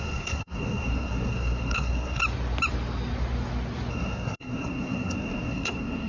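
Squeaker inside a plush dog toy squeezed three times in quick succession, then once more a few seconds later: short, high squeaks.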